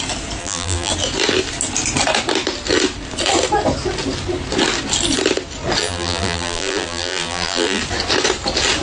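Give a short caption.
Chunks of hard clear ice being bitten and chewed close to the microphone: a rapid, continuous run of sharp cracks and crunches.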